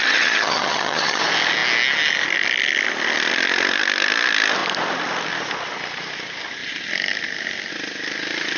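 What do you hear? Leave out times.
Yamaha motocross bike's engine at race pace, heard from a helmet-mounted camera: it revs up and falls back with the throttle.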